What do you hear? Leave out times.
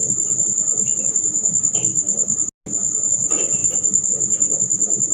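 Steady, high-pitched cricket trill that goes on without a break, over faint scattered clicks.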